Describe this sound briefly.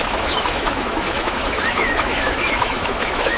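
A river or stream running, a steady rush of water, with a few short high chirps of small birds over it.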